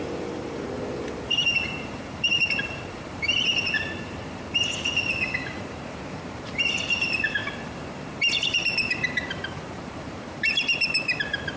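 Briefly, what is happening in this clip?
Bald eagle calling: three short sharp chips.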